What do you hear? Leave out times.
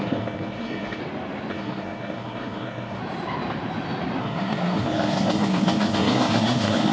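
Tank cars and covered hopper cars of a long freight train rolling past on steel rails.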